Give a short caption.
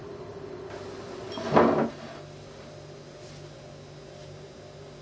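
Steady low electrical hum.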